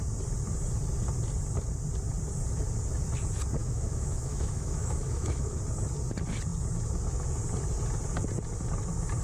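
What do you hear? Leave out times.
Ride-on miniature garden railway train running along its track.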